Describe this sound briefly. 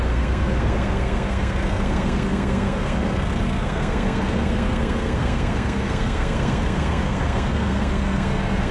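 Concrete mixer truck's diesel engine idling steadily, a constant low drone.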